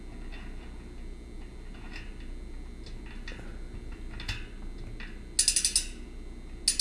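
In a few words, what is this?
bicycle freehub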